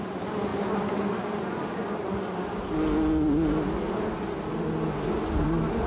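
Bumblebees buzzing, a steady hum, with one bee's buzz growing louder and wavering in pitch about two and a half seconds in.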